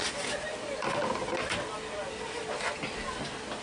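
Indistinct voices in a room, with two sharp knocks or clicks about a second and one and a half seconds in.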